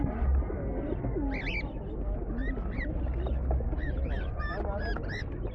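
Caged market birds calling together: pigeons cooing low beneath many short, high chirps repeated throughout.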